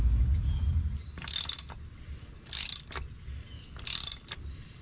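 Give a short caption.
A hand ratchet with a 1-1/16 inch socket clicks as it backs off the top-mounted oil filter housing cap on a Ford Bronco's 2.7L EcoBoost engine.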